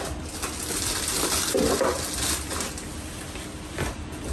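Rustling of plastic packaging and clatter of plastic juicer parts being unpacked and handled, with two sharp knocks about one and a half seconds in.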